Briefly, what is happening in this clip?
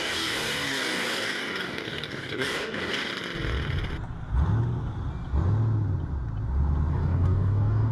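V8 car exhaust being revved and accelerated, the pitch rising and falling through repeated revs.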